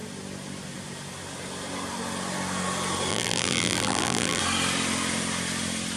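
A motor engine running steadily, getting louder from about two seconds in to a peak around four seconds.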